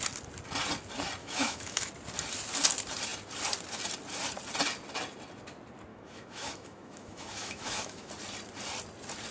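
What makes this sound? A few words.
bow saw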